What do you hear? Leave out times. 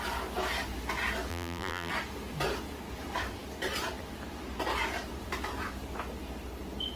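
Metal spoon stirring and clinking against a pot while garlic sizzles in hot oil.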